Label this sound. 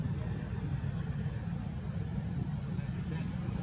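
background noise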